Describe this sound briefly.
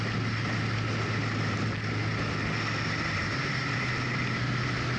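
Motorcycle engine running steadily on the move, heard from on board, its pitch rising and falling a few times with throttle changes through the bends. Steady wind rush over the microphone.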